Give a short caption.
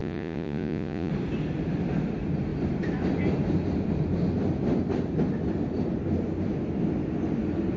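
MBTA Red Line subway train arriving at an underground platform.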